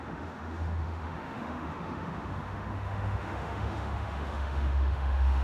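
Wind rumbling on the microphone over a steady hiss of road traffic, the rumble growing heavier near the end.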